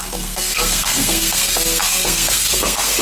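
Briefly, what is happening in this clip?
Food sizzling in a frying pan while it is stirred, the utensil scraping and clicking against the pan over a steady hiss of frying.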